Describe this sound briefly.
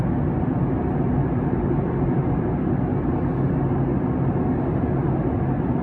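Airliner cabin noise in flight: a steady, mostly low-pitched rush of jet engines and airflow, unchanging throughout.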